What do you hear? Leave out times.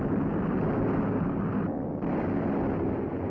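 Steady drone of piston-engine warplanes in flight.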